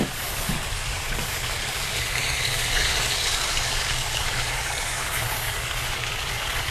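Steady wind noise on the microphone, a low rumble under an even outdoor hiss.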